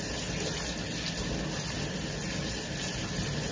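Kitchen tap running steadily into a sink while hands are washed under it.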